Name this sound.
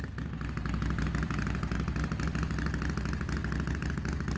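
motorcycle engine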